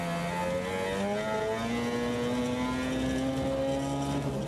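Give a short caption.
Mazda RX2 rally car's rotary engine under hard driving, heard from inside the car.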